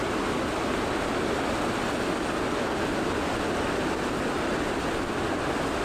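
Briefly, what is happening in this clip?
Steady rush of river water pouring over a low weir.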